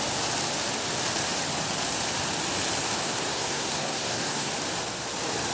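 Mall fountain with a ring of foaming aerated jets and a tall central jet, water splashing steadily into the basin in an even rushing hiss.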